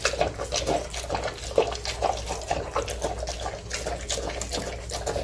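A Rottweiler eating soft, wet food from a stainless steel bowl: a quick, irregular run of wet smacking and lapping, several a second.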